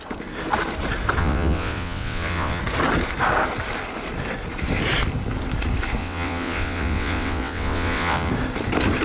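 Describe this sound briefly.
Wind buffeting the microphone over the rumble of an electric mountain bike's knobby tyres rolling on a dirt trail, with a few sharp clacks from the bike jolting over bumps.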